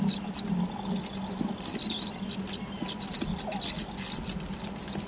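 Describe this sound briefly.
Gloved hands kneading toner through wet, freshly bleached hair: irregular squelching, rustling and squeaky rubbing of the gloves against the wet strands.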